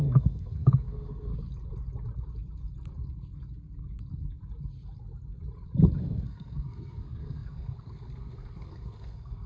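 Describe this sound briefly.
Underwater sound in a swimming pool: a steady low rumble of water.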